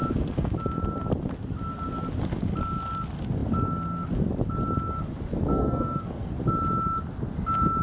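A vehicle's reversing alarm beeping steadily, about once a second, each beep a single high tone of about half a second, over a low rumble of engine and wind noise.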